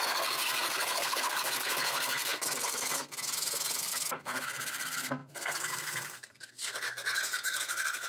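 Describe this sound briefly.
A hand file rasping back and forth on a small block, in runs of strokes broken by short pauses.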